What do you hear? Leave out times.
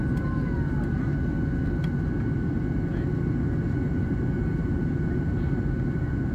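Boeing 737-800's CFM56 jet engines heard from inside the cabin during the climb after takeoff: a loud, steady rumble with a constant high whine over it.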